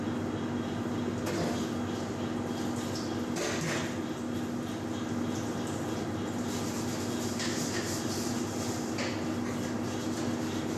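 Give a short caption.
Steady hum of kitchen equipment with a few sharp knocks and clatters of kitchenware.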